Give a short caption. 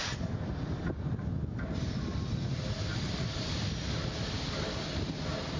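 Steam locomotive moving slowly while shunting.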